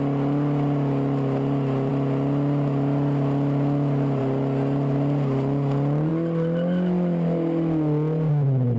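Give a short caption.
Car engine held at steady high revs during a burnout.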